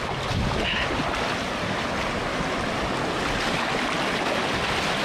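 Shallow mountain river rapids rushing over boulders: a steady roar of water, with a couple of low thumps in the first second.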